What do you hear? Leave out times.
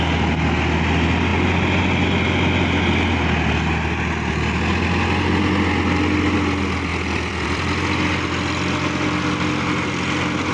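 Sonalika DI-50 RX Supreme tractor's diesel engine running steadily as the tractor drives closer, growing louder as it nears.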